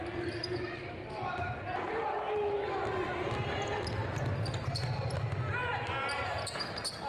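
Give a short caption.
Sound of a live basketball game: a ball dribbling on a hardwood gym floor amid the continuous voices of players and spectators.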